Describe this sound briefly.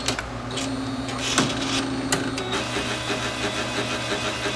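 AnaJet direct-to-garment printer mechanism running.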